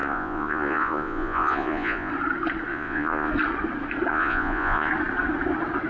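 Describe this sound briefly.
Shallow, rocky stream running with a steady gurgle, and bare feet wading through it.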